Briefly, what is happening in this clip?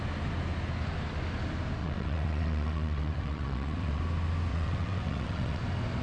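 Diesel farm tractors running as they drive past one after another, a steady low engine drone.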